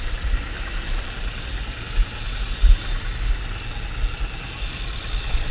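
Ambient noise aboard a fishing boat at sea: low, uneven rumble of wind buffeting the microphone, with several stronger bumps, over a faint steady high hum.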